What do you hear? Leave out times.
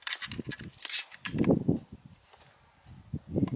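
Shells being handled and pushed into a Remington 870 pump shotgun's tube magazine: a string of sharp clicks and metallic rattles.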